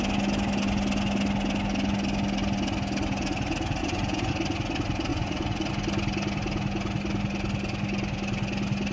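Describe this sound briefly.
BR Class 27 diesel locomotive 27050, its Sulzer six-cylinder engine running with a steady note as it slowly pulls its train out of the platform.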